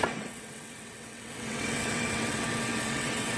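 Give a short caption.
CNC router spindle running a shaped profile cutter through the edge of a round wooden workpiece: a steady high whine over rough cutting noise.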